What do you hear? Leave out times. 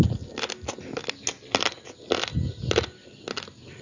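Raw basmati rice grains being chewed: a steady run of sharp, dry crunches.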